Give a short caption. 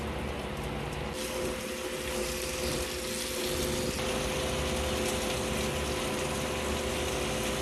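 Hose water spraying and splashing through a refrigeration rack's air-cooled condenser coil, over the steady hum of the running condenser fans.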